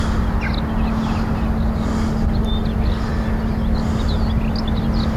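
Small birds chirping, faint short twittering notes repeated all through, over a steady low hum.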